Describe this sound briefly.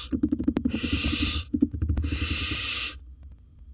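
Barn owl hissing calls.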